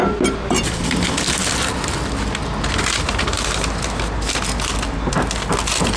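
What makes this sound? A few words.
cleaver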